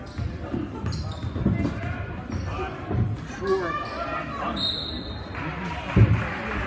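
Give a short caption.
Basketball bouncing on a hardwood gym floor as it is dribbled, several echoing thumps at uneven intervals, over the voices of spectators in the hall.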